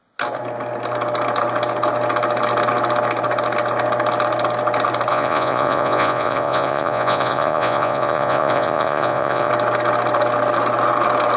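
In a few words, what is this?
drill press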